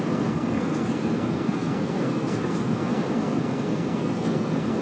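Steady cabin noise inside an Airbus A320 in flight: a deep, even rush of engine and airflow, with a faint steady whine above it.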